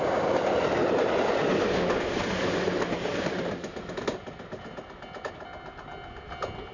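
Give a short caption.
Japanese level-crossing alarm of the old standard type, dinging quickly and evenly.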